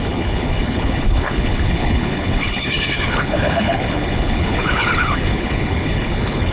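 Young goat kids bleating faintly, three short high calls around the middle, the first the loudest.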